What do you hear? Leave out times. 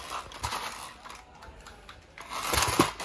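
Toy remote-control car's small electric motor and gears whirring as it drives, with its plastic wheels rolling on a hard stone floor. It goes in three spurts with short pauses between.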